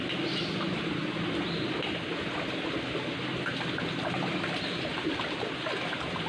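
Shallow rocky stream running steadily, with small scattered splashes and clicks as hands shift stones and dead leaves in the water.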